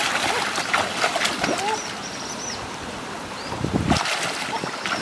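Shallow river water splashing and sloshing as people wade and grope through it, with a low buffet about three and a half seconds in.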